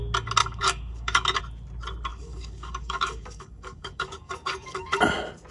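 Light, irregular clicks and taps of a carburetor gasket and spacer being handled and slid by hand onto the generator engine's carburetor mounting studs.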